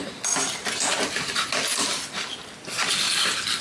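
Glass drinking straws clinking against each other as they are handled and lifted out of their set: several light, irregular clinks.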